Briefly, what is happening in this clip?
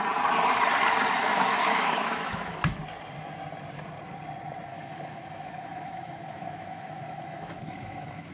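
Gorenje SensoCare front-loading washing machine running in its test mode and filling with water.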